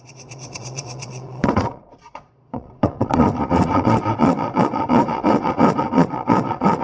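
Hand saw cutting a pine board. Light quick strokes at first, a sharp knock just under one and a half seconds in, then steady, louder back-and-forth strokes at about four a second.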